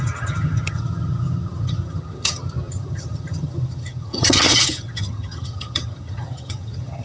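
Light metallic clicks and taps from handling a flexible sword made from an old hand saw blade, with one brief, louder metallic rattle about four and a half seconds in.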